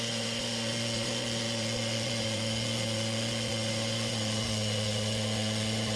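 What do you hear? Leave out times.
Gas-powered cut-off saw running at full speed with a high whine, its diamond blade cutting through the old concrete sidewalk.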